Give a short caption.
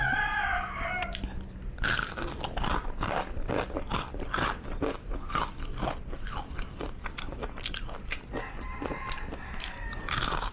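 Crunching and chewing of deep-fried chicken feet, eaten bones and all close to the microphone, with many sharp crunches.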